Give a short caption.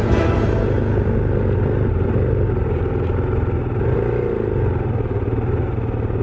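Single-cylinder four-stroke dual-sport motorcycle engine running under way on a dirt road, heard from a bike-mounted camera with wind and road noise.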